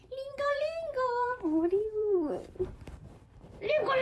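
A woman crying out loud in long, wavering wails whose pitch drops at the end about two and a half seconds in. A brief noisy stretch follows, and another wail starts near the end.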